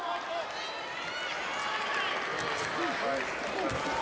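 Spectators and coaches shouting over one another, growing louder as one wrestler takes the other down to the mat. A short low thump near the end.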